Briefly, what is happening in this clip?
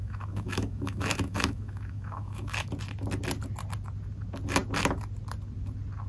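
Long-haired hamster gnawing a crumbly piece of food.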